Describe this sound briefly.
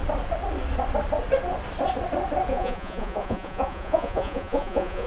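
Chickens clucking, a steady run of short calls.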